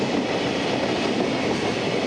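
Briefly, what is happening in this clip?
Freight train passing close by.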